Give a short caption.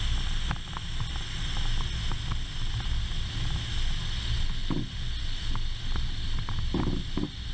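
Cessna light plane's piston engine running at idle, propeller turning slowly, while the plane rolls over a grass runway with a steady low rumble.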